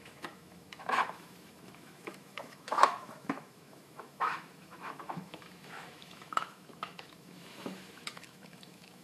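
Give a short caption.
A dog nosing and pawing at a plastic Dog Brick treat puzzle: irregular clicks, knocks and scrapes of the sliding blocks and lift-out pieces, with a few louder knocks.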